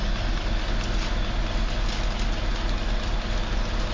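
Steady low hum of running machinery, a constant deep drone that does not change.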